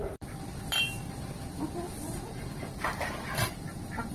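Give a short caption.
Tea things clinking: a metal kettle and glasses knocked while tea is served.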